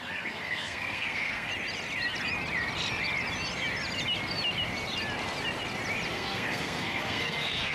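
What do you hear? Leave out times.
Dawn chorus: many birds singing at once in short chirps and trills over a steady background hiss.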